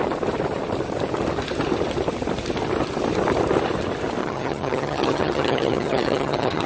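Steady rushing of water with wind buffeting the microphone aboard a fishing boat at sea, full of small crackles and no clear tone.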